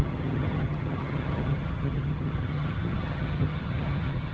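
Jet airliner's engines during takeoff: a steady low rumble with a faint high whine over it.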